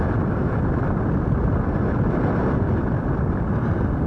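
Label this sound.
wind noise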